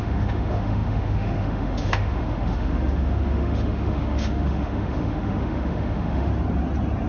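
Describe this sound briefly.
Engine running at a steady idle with a low rumble, while short hissing bursts come at irregular intervals.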